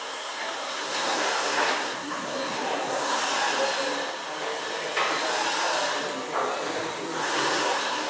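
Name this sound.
steam engine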